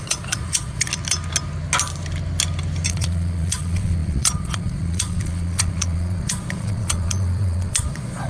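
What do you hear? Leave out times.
In-line wire strainer's ratchet clicking as its handle is cranked to tension high-tensile fence wire.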